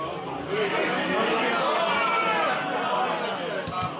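Several voices at a football match calling out at once, swelling to a loud shout about two seconds in, then easing off.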